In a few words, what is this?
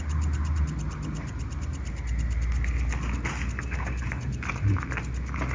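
insects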